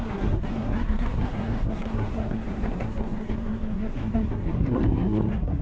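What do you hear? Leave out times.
LMS Princess Coronation Class Pacific 46233 Duchess of Sutherland, a four-cylinder steam locomotive, working its train past with rapid exhaust beats and wheel noise.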